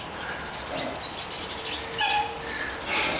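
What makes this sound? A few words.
bird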